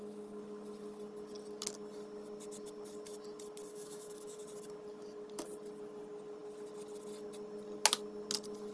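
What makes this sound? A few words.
sewing machine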